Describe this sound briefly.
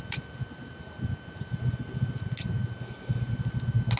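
Small knife blade shaving the tip of a thin wooden stick: light, scattered clicks as the blade catches and shavings come off, a few of them sharper.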